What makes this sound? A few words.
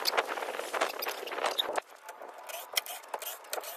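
handling noise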